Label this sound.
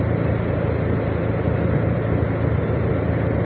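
raven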